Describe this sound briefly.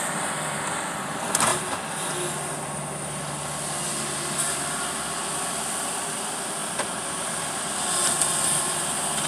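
Diesel engine of a Bobcat T190 compact track loader running steadily as it pushes a tree over, with a few short knocks and cracks.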